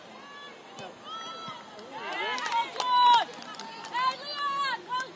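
High-pitched women's voices shouting and cheering at a goal in a football match. The yells are loudest about two and a half seconds in, with another burst of shouts near the end.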